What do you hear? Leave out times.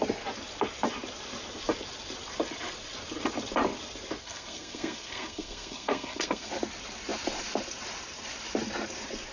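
A wooden rolling pin and hands working dough on a wooden board.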